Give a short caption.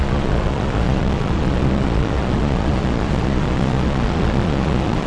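Kaminari Falls, a waterfall swollen by the previous day's rain, pouring in a steady, loud roar.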